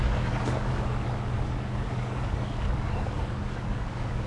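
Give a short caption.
Steady rush of flowing river water under a constant low hum.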